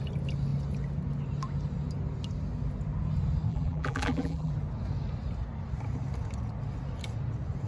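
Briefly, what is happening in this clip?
Dirty drain water running out of a white PVC drain pipe into a bucket, over a steady low hum.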